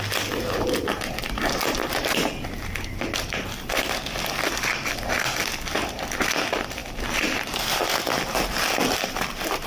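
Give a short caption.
Plastic bubble wrap crinkling and crackling in irregular bursts as it is handled and cut open with scissors.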